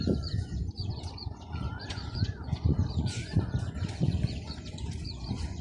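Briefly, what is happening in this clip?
A bird repeating a short warbling call, often two or three notes close together, again and again, over irregular dull low thumps and rumbling.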